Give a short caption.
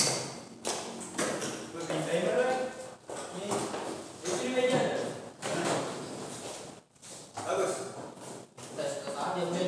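Scattered knocks, taps and thuds of an electrical control panel box being handled, its hinged door swung open and its inside worked on, with people talking in the background.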